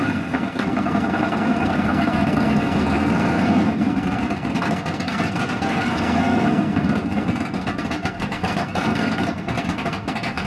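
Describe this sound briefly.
1970 Chevelle SS's built 502 cubic-inch big-block V8 running near idle, loud and steady, as the car rolls slowly past.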